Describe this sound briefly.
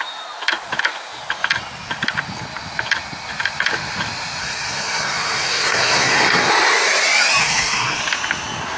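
Electric ducted-fan RC Viperjet model jet making two fast passes, its fan whine swelling and fading as it goes by.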